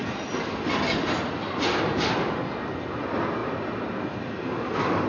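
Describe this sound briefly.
Union Pacific double-stack container train rolling past at close range: a steady rumble of wheels on rail broken by several sharp clacks.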